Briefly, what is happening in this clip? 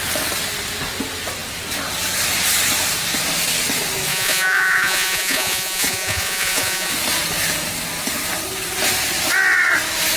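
A metal spatula stirring and scraping boiled tadka in an aluminium kadai, with a light sizzle and small clicks.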